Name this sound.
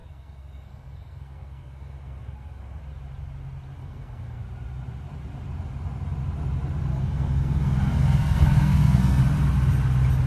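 diesel locomotive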